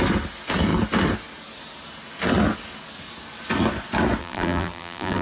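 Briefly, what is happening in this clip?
Numatic Hetty tub vacuum cleaner running steadily while its metal wand sucks up deflated latex balloons from a carpet. There are many short, loud bursts, one after another, as balloons are pulled into the wand and hose, with a couple of brief pauses.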